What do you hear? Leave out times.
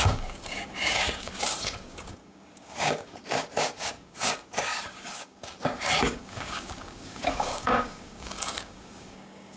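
Kitchen knife cutting a raw aubergine into wedges on a wooden cutting board: the blade crunching through the flesh and knocking on the board.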